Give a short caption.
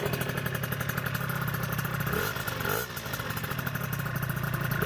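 Honda Dio two-stroke scooter engine, tuned with a Polini Corsa cylinder kit, Malossi crank, Polini 24 PWK carburettor and Arrow expansion-chamber pipe, idling steadily through the exhaust.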